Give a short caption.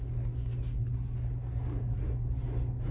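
Hands raking and squeezing a heap of crushed gym chalk, the crumbles crunching and crackling in many small, sharp crackles, over a steady low hum.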